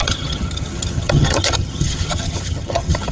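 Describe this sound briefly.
Scattered small clicks and ticks from a winter tip-up being handled and set over an ice hole: its plastic flag and reel knocking as the line is arranged. Underneath is a steady low wind rumble on the microphone.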